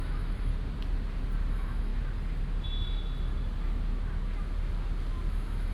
Zhongzheng Rd., Taoyuan Dist., Taoyuan City - At the bus station
At the bus station, Traffic sound